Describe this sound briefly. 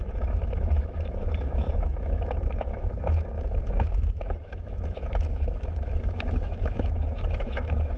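Wind buffeting a handlebar-mounted camera's microphone over the steady rumble of a cyclocross bike's tyres on bumpy grass and mud, with frequent sharp knocks and rattles as the bike jolts over the ground.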